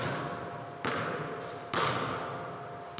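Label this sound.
basketball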